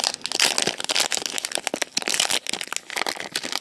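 Foil wrapper of a Pokémon Base Set booster pack crinkling and crackling as hands handle it and work it open, a quick run of small crackles throughout.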